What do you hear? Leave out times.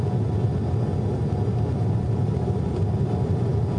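Jet engines heard from inside an airliner cabin during the climb after takeoff: a steady low rumble with a faint even hum above it.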